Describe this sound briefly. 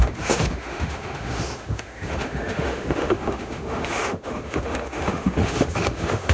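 Irregular knocks, taps and scraping, as objects are handled and moved about.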